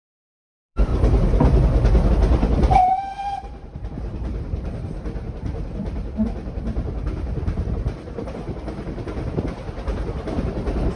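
A narrow-gauge steam locomotive's whistle gives one short blast a couple of seconds in, over the train's running noise. After the whistle the running noise carries on at a lower level.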